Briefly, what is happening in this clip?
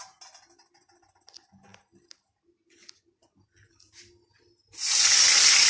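A few faint clinks and knocks.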